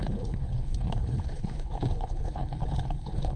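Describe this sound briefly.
Steady low rumble of wind and motion noise on a moving camera's microphone, with scattered clicks and rattles.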